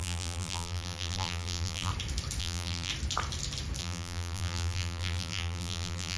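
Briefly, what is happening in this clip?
Steady light rain falling into a puddle and on wet concrete: a dense patter of small drop plinks, with a few louder single drops standing out.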